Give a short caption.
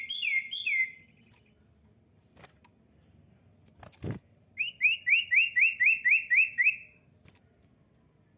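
Caged common iora singing.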